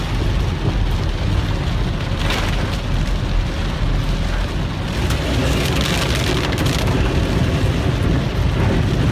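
Heavy rain on a moving car, heard from inside the cabin, over the low rumble of the car and its tyres on the flooded road. A few brief louder swishes come about two and a half and six seconds in.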